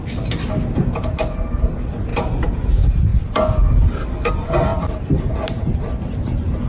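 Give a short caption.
Screwdriver working a small screw on the steel blade guard of a metal cut-off saw: scattered sharp metallic clicks and light ticks as the tool bit seats and turns in the screw head and knocks against the guard.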